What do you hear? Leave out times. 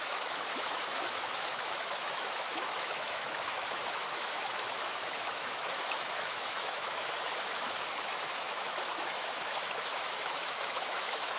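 A rocky stream running over stones, a steady, even rush of flowing water.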